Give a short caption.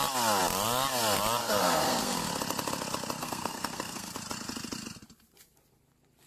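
Stihl chainsaw ripping a log lengthwise.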